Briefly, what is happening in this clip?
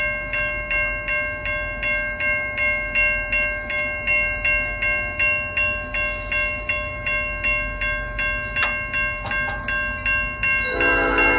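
Railroad crossing warning bell dinging steadily in a regular repeating rhythm while the crossing signals flash. An approaching Canadian National freight locomotive's horn blows the crossing signal over a low rumble: three blasts, the third shorter.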